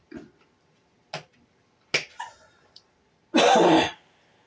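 A few short, soft mouth smacks from chewing a sandwich, then one loud cough lasting about half a second, about three and a half seconds in.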